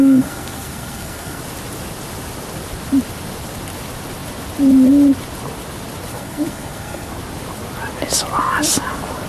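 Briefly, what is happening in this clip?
Short, low, steady hums.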